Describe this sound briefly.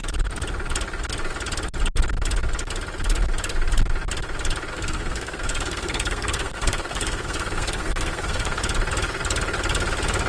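Powertrac 439 Plus tractor's three-cylinder diesel engine running steadily as the tractor pulls a groundnut digger through the field under load.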